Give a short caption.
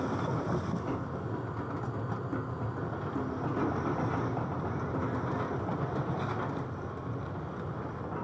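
Caterpillar 329E hydraulic excavator running while its steel bucket scrapes, lifts and drops broken concrete slabs.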